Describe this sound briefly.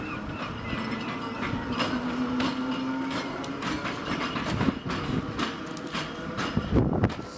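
Narrow-gauge electric tram pulling away and gathering speed, heard from on board. The motor's whine rises in pitch as it speeds up, while the wheels click and rattle over rail joints and points.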